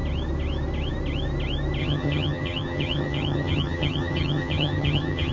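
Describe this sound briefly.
Bulldozer's diesel engine running steadily under work.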